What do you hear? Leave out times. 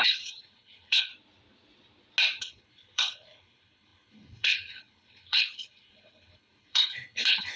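A metal spoon clinking against a ceramic plate as cut fruit is pushed off it into a bowl.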